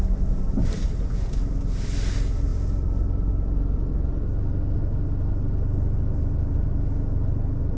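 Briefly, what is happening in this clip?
Car road noise and engine rumble heard from inside the cabin while driving on a city street.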